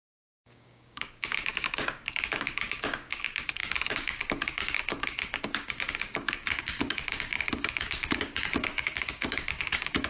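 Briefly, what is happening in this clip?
Typing on a Keychron V1 Max mechanical keyboard with Gateron Jupiter Red linear switches, OEM-profile keycaps and untuned stock stabilizers, in a 3D-printed case with a base pad.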